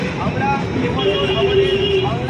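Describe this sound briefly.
Street noise with road traffic and the low talk of a crowd gathered close by, steady throughout.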